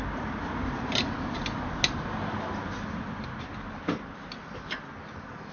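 Scattered light metallic clicks and taps from a Mini Cooper front brake caliper and hand tools being handled, with the caliper bolts just undone. The sharpest clicks come about a half, one and a half and three and a half seconds in, over a low rumble that fades away.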